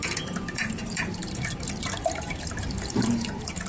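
Thick chilate (cacao, rice and sugar paste in water) dripping and trickling through a metal mesh strainer into a large pot, with a few sharp ticks in the first two seconds.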